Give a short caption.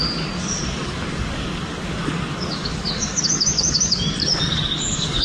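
Several songbirds singing and calling, with repeated rapid trills, over a low steady background rumble.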